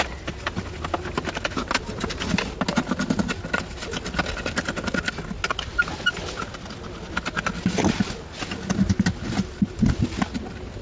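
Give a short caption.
Hands unscrewing and handling the plastic housing of a Swivel Sweeper Max cordless sweeper: irregular clicks, taps and rattles of plastic parts.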